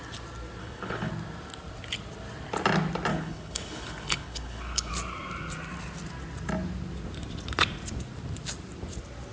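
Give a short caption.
Hands handling slime: small sticky clicks and soft squelches as pieces of slime are pulled out of a plastic palette container and squeezed.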